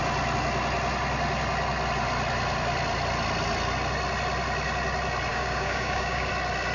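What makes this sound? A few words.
tractor engine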